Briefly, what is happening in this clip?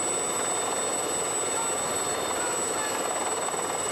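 Helicopter cabin noise: a steady engine-and-rotor rush with a high turbine whine.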